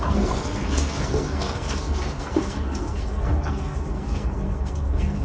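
Fingertips rubbing and patting sunscreen cream into facial skin, giving faint soft wet ticks at irregular moments over a steady low hum.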